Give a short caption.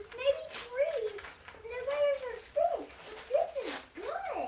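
Children's high voices chattering and exclaiming, with bursts of wrapping paper being torn.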